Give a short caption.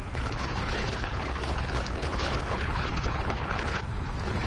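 Heavy wind buffeting on an action camera's microphone during a fast road-bike descent.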